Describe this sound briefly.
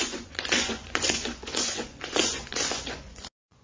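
Hands squishing, stretching and kneading slime: a dense, irregular run of sticky pops, crackles and clicks, stopping briefly a few times between clips.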